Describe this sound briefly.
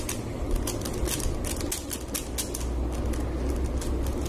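A plastic 3x3 Rubik's cube being turned quickly by hand during a solve, its layers clicking and clacking in fast, irregular runs.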